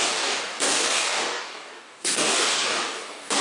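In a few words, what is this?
fireworks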